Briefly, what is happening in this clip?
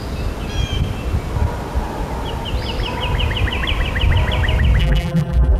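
Songbirds singing in the background.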